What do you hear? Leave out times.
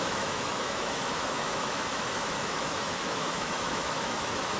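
Amicalola Falls, a cascading mountain waterfall, rushing steadily over rock.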